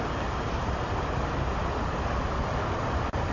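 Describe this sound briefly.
Steady road traffic noise: an even rush of passing vehicles.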